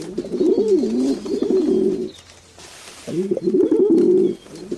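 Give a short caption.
A flock of feral rock pigeons cooing: many overlapping low coos in a steady chorus.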